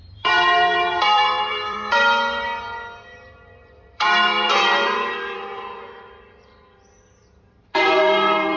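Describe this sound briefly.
Five church bells tuned in E-flat (the largest on E-flat 3, Crespi castings of 1853) playing a short solemn concerto. Single strokes from different bells come in quick groups, with a long pause between groups. Each note rings out and dies away.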